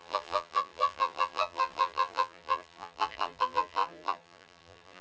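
Chickens clucking: a fast run of short clucks, about five a second, that stops about four seconds in.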